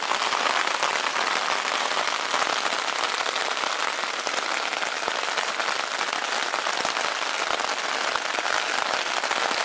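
Rain falling steadily on a nylon tent fly and the wet granite outside, heard loud from inside the tent as a dense patter, after a brief dropout just at the start.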